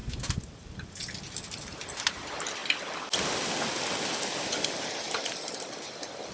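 Bacon sizzling and spitting on a hot griddle plate, with light clicks of tongs against the plate. The sizzle gets suddenly louder a little past three seconds in, then slowly eases off.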